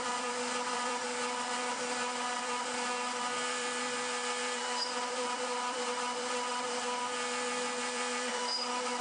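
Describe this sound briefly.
CNC router spindle running steadily with a constant whine while a small engraving bit carves lettering into a fibreboard (MDF) disc.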